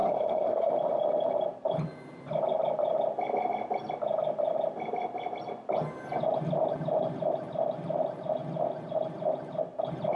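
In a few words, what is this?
printer motor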